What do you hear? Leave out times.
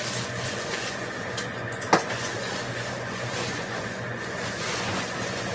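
Clothing rustling and being handled while someone changes, over a steady low room hum.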